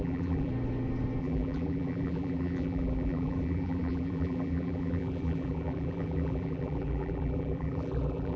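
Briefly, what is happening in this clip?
Crab fishing boat's engine running with a steady, even drone.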